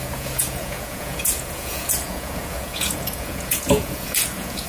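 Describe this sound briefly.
Close-up eating sounds: wet mouth clicks and smacks of chewing braised pork.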